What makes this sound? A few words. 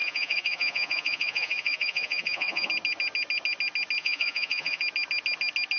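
parking sensor buzzer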